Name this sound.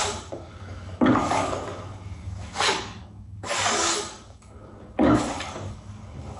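trowel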